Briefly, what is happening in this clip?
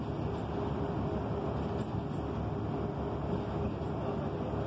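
Inside a city transit bus on the move: steady engine and road rumble.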